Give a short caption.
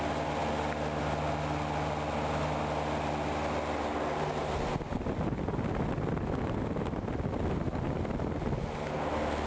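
1950s Lasko box fan running on a replacement GE 1/6 hp motor: a steady motor hum under the rush of air from the blades.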